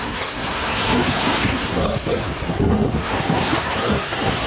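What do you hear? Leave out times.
Wind buffeting the microphone in gusts over the rush and splash of waves against a sailboat's hull, with faint voices at times.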